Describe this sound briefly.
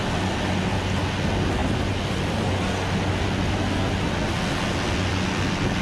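Cessna 208 Caravan's turboprop engine and propeller running steadily on final approach to land, heard inside the cockpit as a low drone under the rush of air past the airframe.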